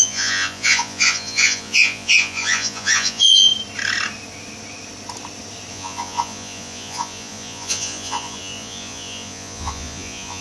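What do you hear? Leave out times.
Domestic canary singing in its cage.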